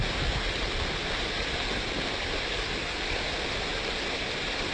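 Muddy rainwater runoff rushing over the ground in a heavy downpour: a steady, even rushing hiss of flowing water and rain.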